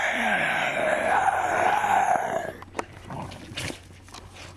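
Two Boston terriers growling as they tug over a toy football: one raspy growl lasting about three seconds that stops abruptly, then only faint low sounds and a few clicks.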